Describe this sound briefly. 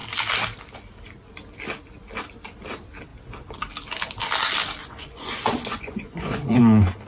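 Close-miked eating of homemade chips and a sandwich: a steady run of sharp crunches and wet chewing.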